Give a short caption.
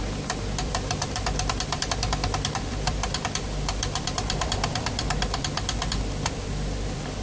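A knock as the CB radio is set down.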